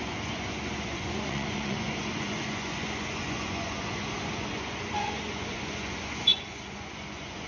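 Steady hiss of rain and tyres on a wet road with motorcycles and cars passing and a low engine hum. A short sharp click about six seconds in.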